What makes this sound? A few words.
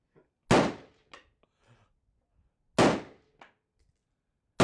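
rifle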